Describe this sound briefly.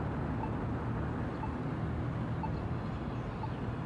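Polara iNavigator S accessible pedestrian signal push button sounding its locator tone.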